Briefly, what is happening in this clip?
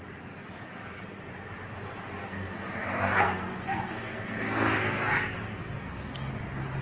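Road traffic passing.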